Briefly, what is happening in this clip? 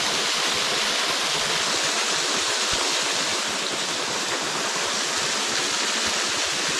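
Small woodland waterfall pouring over a rock ledge into a pool: a steady, loud rush of falling water.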